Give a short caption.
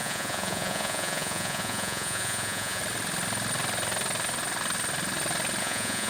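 Fire-service rescue helicopter running on the ground close by with its rotors turning: a loud, steady rotor and engine noise with a constant high turbine whine.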